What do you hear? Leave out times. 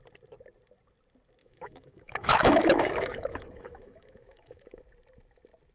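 Muffled underwater water noise picked up by a submerged camera, with a faint steady hum, broken by a few loud gurgling water rushes.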